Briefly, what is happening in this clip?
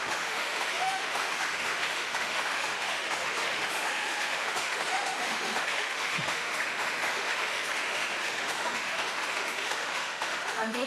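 Audience applauding steadily.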